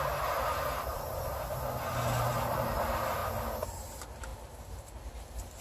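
A faint, steady hiss that stops about three and a half seconds in, leaving near silence.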